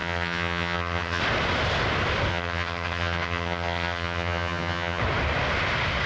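Boeing C-17 Globemaster III's four Pratt & Whitney F117 turbofan engines running loud and steady during the landing roll after a short touchdown; the noise fades away near the end.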